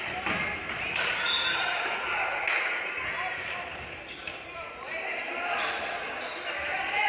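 Basketball bouncing on a hardwood gym floor amid spectators' chatter in a large echoing gym. A couple of sharp knocks stand out, the loudest about two seconds in.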